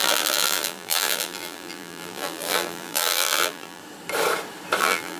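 Clockwork spring motor of a Mettoy tinplate shunting locomotive whirring in about six short stop-start spurts as it runs on a tinplate track and struggles to get round a bend, a stalling that the owner blames on the cold weather.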